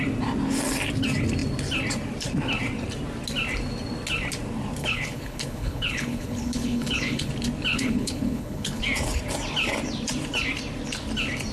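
A bird chirping over and over in short falling chirps, about two a second, with close-up chewing and lip-smacking from someone eating.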